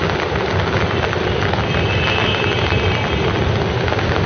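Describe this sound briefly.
Steady rain during a thunderstorm, an even hiss of falling water.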